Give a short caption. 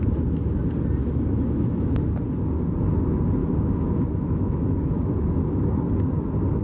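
Steady, even cabin noise of an Airbus A320-214 in flight, heard from inside the cabin: a low rumble of airflow and its CFM56 engines, with a faint steady higher hum over it.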